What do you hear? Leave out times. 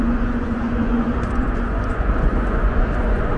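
Steady drone of road traffic.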